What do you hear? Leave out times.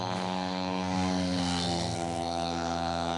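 Petrol engine of a 4-metre radio-controlled Cessna model aircraft.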